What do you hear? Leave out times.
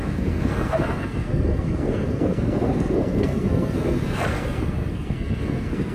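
2018 Toyota 4Runner's 4.0-litre V6 engine working as the SUV crawls up a sandstone rock ledge, mixed with wind buffeting the microphone.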